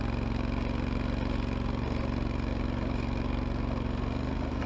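Ariens Grand Sierra garden tractor's engine running steadily while the tractor pushes snow with its front blade.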